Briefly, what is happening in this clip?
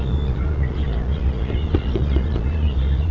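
Small birds chirping and calling again and again over a steady low rumble, with a few soft clicks here and there.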